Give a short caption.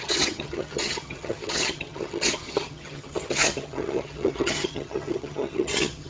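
A person sipping red dessert wine and sucking air through it in the mouth to taste it: a series of about eight short slurps, irregularly spaced.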